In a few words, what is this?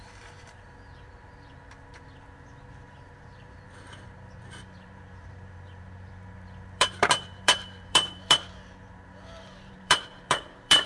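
chipping hammer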